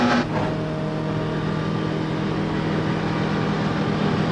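Ford Cosworth 1.5-litre V6 twin-turbo Formula One engine running on a test bed. It is loud for the first half-second, then drops suddenly to a quieter, steady running sound with several held tones.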